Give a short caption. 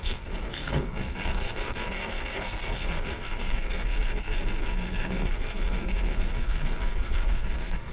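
A small iron armature being rubbed back and forth by hand against a file and emery to polish it, a steady scraping.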